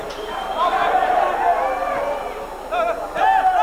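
Live match sound from a football pitch: several distant voices calling and shouting over each other, with a louder burst of calls about three seconds in and again near the end.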